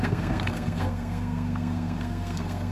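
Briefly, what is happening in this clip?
Case 770 backhoe loader's diesel engine running steadily under digging load as the backhoe bucket works into stony soil, with scattered short clicks and scrapes.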